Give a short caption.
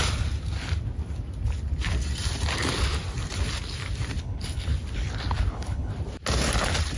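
Footsteps swishing and crunching through tall grass and brush, over a steady low rumble.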